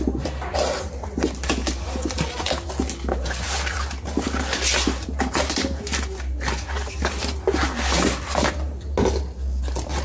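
Brown paper and corrugated cardboard parcel packaging torn open and crumpled by hand: irregular rips and crinkles, with a sharper knock about nine seconds in.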